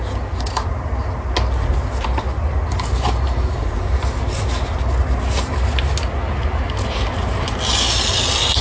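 Paper and cardboard packaging being handled and unfolded: scattered light rustles and taps over a steady low hum, with a brief louder paper rustle near the end that ends in a sharp tap.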